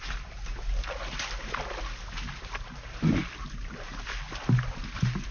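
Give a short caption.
Footsteps and rustling brush as people push through tall grass and undergrowth, with many short swishes and snaps.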